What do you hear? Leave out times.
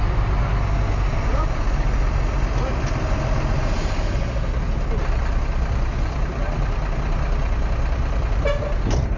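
Night street traffic heard from a vehicle window: steady engine and road rumble.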